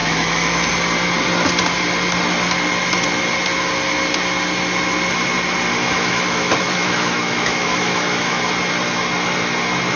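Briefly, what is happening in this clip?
Hamilton Beach electric juicer running steadily while juicing red beets.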